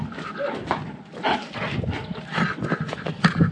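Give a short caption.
A dog close by, making a continuous run of short, irregular noises with a few brief higher-pitched sounds among them.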